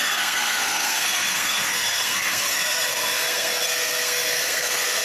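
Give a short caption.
Revlon One-Step Hair Dryer & Volumizer hot-air brush running steadily as it is pulled through a section of wet hair: a constant rush of blown air over a faint, even motor whine.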